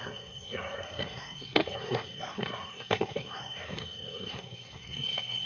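Footsteps on a path at night: irregular scuffs and knocks underfoot. Behind them runs a steady high-pitched insect trill.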